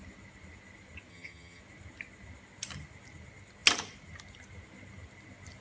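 Boiled green mussel shells clicking and clinking as they are pried open by hand, with a sharper knock about three and a half seconds in.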